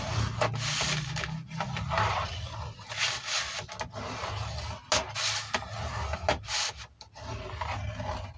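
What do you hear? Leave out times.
A bone folder rubbing firmly along a scored fold in thick 280 gsm kraft cardstock to burnish the crease. It makes repeated scraping strokes.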